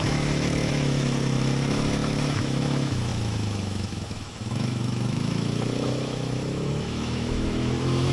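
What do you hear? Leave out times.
Small ATV (four-wheeler) engine running as it is ridden, its pitch rising and falling with the throttle.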